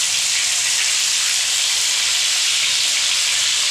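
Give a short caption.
Maize-batter vadas (mokkajonna garelu) deep-frying in hot oil.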